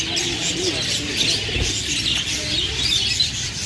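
Many small caged birds chirping and chattering continuously, with low cooing from pigeons underneath.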